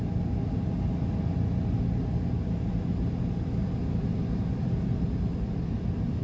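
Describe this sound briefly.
A car driving at a steady speed, heard from inside: steady road and engine noise with a low engine hum.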